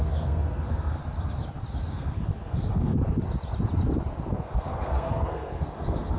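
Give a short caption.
Outdoor ambience.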